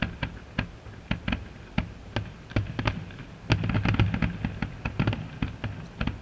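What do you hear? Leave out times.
Aerial fireworks shells bursting: a long string of sharp bangs at uneven intervals.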